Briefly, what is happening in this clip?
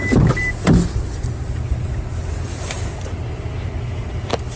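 The door of a 2018 Toyota Tacoma pickup being opened.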